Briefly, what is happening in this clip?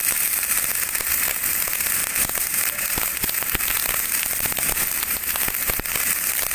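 MIG welding arc on steel, a steady dense crackle with spatter that does not break.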